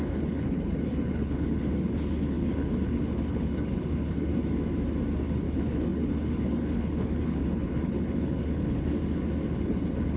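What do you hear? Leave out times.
Cabin noise of a Boeing 737 jet airliner heard from a passenger seat: a steady, unchanging drone of engines and airflow, with faint steady tones in it.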